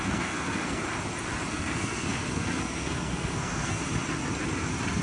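Kubota DC93 rice combine harvester running steadily, its diesel engine and machinery making a dense, even mechanical noise.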